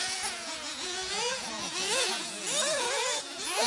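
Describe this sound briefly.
Several radio-controlled off-road racing buggies running around a dirt track. Their motors rev up and down in pitch, and the overlapping whines rise and fall as they accelerate and brake.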